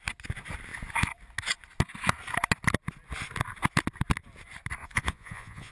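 Hand handling and adjusting a GoPro HD Hero camera right at its microphone: a dense, irregular run of knocks, rubs and scrapes on the housing.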